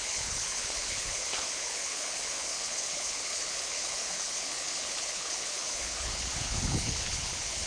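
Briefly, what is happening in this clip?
Steady rush of flowing stream water.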